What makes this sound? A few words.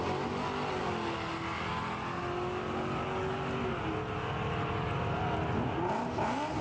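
truck engine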